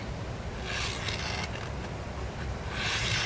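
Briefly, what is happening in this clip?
Felt-tip marker drawn along a straight edge over masking tape on a plastic bottle.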